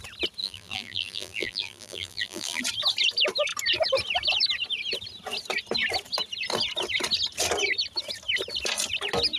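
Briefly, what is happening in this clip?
Francolin chicks and their mother calling with short, high chirps while pecking and scratching in dry soil, with many small clicks of beaks and feet on the clods.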